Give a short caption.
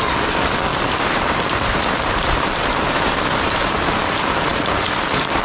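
Heavy rain falling steadily, a dense hiss of drops.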